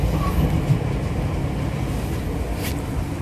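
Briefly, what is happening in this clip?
Carriage interior of a Merseyrail Class 508 electric multiple unit on the move.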